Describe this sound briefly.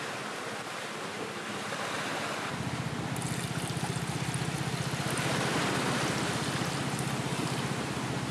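Sea waves washing onto the shore.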